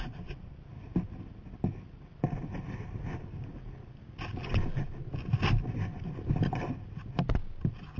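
Irregular knocks, clatters and scrapes of a kayak paddle against the kayak's deck close to the microphone, with water splashing from the paddle strokes. The knocks come thickest in the middle stretch.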